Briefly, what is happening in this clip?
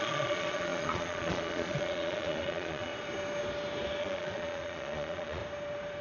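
Class 185 Bombardier TRAXX electric locomotive running light and drawing away, a steady whine over a rolling rumble that fades as it goes.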